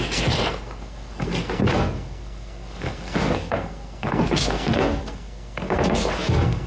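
Sharp snaps of a karate gi and thuds of bare feet on the floor as a karateka steps and punches through a kata, about six strikes at a steady pace, the loudest about one and a half seconds in.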